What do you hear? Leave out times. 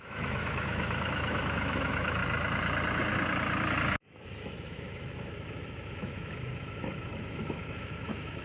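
Diesel farm tractor engines running as the tractors push and level soil with front-mounted blades.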